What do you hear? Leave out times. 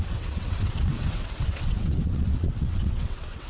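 Wind buffeting the microphone.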